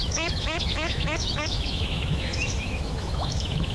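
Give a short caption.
Several small birds singing and chirping.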